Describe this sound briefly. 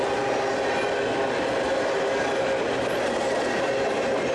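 Empty freight train of sulphur cars rolling past slowly on jointed or welded track: a steady, loud rolling rumble of wheels on rail with a sustained humming tone running through it.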